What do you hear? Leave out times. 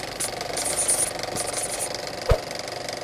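Marker scribbling on a board in quick, scratchy strokes.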